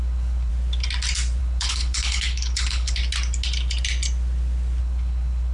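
Computer keyboard typing: quick runs of key clicks, a pause of a couple of seconds, then a few more keystrokes near the end, over a faint steady low hum.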